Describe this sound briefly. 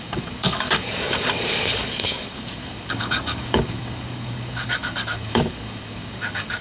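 X-Acto blade scoring level marks into a steel oil dipstick along a metal straight edge: a series of short scraping strokes, with sharp clicks and taps scattered between them.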